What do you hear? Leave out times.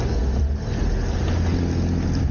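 A motor vehicle's engine running steadily, a low hum whose pitch shifts slightly now and then.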